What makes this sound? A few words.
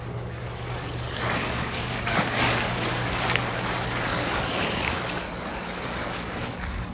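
nylon fabric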